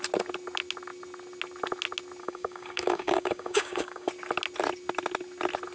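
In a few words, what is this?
clicks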